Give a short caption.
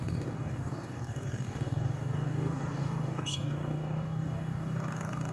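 Honda CG 125's single-cylinder four-stroke engine running steadily under way through city traffic, heard from the rider's position.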